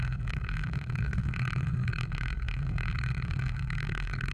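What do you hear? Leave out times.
Steady rush of wind on an action camera's microphone, mixed with bicycle tyres running on asphalt, while riding at race speed.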